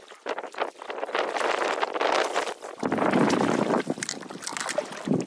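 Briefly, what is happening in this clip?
Wind buffeting the microphone in gusts.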